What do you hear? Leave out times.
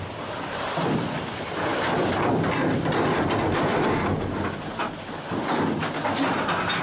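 Boat-chute water ride: steady rushing water in the wooden flume as the boat travels along it, with an ongoing clickety-clack rattle and a few louder knocks.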